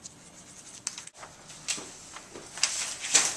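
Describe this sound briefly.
Large paper aeronautical charts rustling and crackling as they are handled and spread on a table.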